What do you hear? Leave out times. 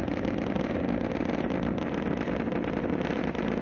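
Rocket launch roar: the solid rocket boosters and RS-25 main engines of a heavy-lift launch vehicle making a loud, steady rumble with a dense crackle throughout.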